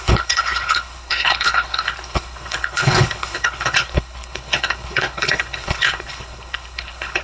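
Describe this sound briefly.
Small metal parts of a Signatrol Model 30 electromechanical light chaser clinking and knocking as its steel frame, shaft and cams are fitted back together by hand: irregular light taps and clinks with a brief ring, in small clusters.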